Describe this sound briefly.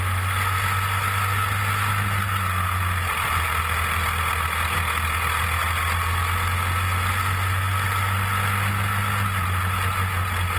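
Cage kart's engine running hard at racing speed, heard from onboard the kart. The loud, steady note shifts in pitch a few times as it laps the oval.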